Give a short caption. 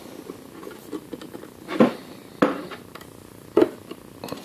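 Locking pliers (vise grips) clicking and clinking against a steel plate and a wooden chair rail while a staple is levered out of the wood. There are about five separate sharp metallic clicks.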